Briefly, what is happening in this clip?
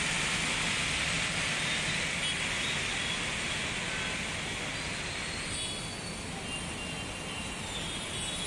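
Dense, slow-moving city traffic in a jam: a steady hiss of engines and tyres on wet road.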